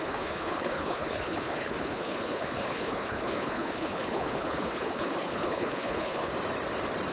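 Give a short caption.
Steady rush of water cascading over boulders down a shallow rocky waterfall stream.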